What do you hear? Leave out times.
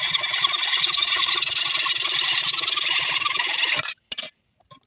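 Hacksaw cutting through the steel tang of a knife blade clamped in a vise.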